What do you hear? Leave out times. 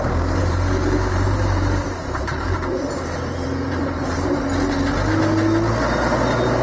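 JCB telehandler's diesel engine revving up and down repeatedly as it manoeuvres and loads silage.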